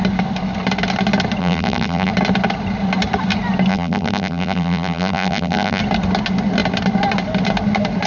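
Raindrops tapping on an umbrella close over the microphone: dense, irregular sharp ticks, several a second, over a steady low hum and faint distant voices.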